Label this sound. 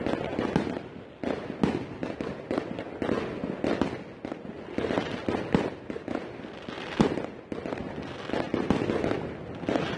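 fireworks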